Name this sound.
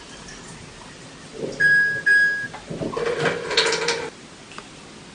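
soybeans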